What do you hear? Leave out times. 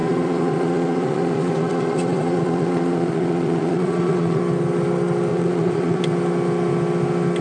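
Excavator's diesel engine running steadily.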